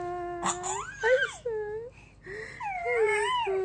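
Baby vocalising with drawn-out, wavering cooing and squealing calls: one long held note, then a few rising glides and a longer wobbling call. A sharp knock comes about 0.5 s in.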